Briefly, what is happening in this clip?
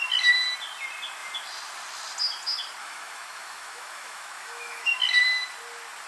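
Blue jay giving its squeaky-gate call, also known as the rusty pump-handle call.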